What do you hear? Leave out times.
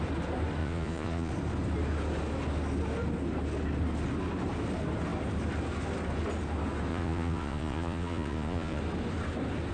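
Freight train of coal gondola cars rolling past at close range: a loud, steady rumble of steel wheels on the rails, with clickety-clack over the rail joints.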